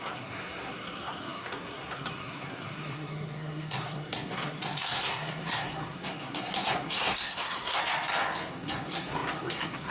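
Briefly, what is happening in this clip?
Excavator engine running steadily.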